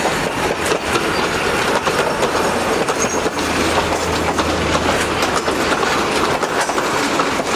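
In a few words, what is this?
steam locomotive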